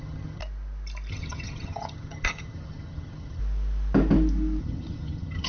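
Red wine poured and glassware handled: light clicks and taps, then two sharp knocks of glass or bottle set down on a table about four seconds in, each followed by a brief glassy ring. A steady low hum runs underneath.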